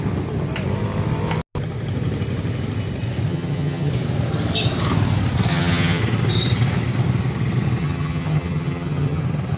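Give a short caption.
A 1959 Victoria Vicky moped's small two-stroke single-cylinder engine idling steadily.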